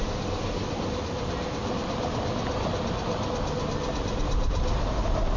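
City street traffic hum, steady, with a vehicle passing at low speed. Its low rumble swells to the loudest point about three and a half to four and a half seconds in.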